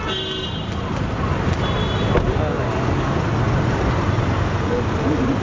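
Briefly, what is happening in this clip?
Street traffic noise with a car engine running steadily beside the microphone.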